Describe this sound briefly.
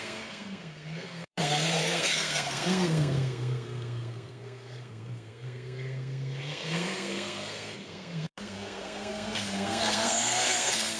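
Small rally hatchbacks racing through a cone slalom, engines revved hard, the pitch climbing and dropping again and again with throttle and gear changes.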